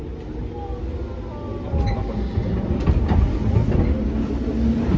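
Cabin running sound of a JR 205 series 3100 electric train with field-added excitation control: steady low rumble of wheels on rail and traction-motor hum. It steps up in loudness a little over one and a half seconds in.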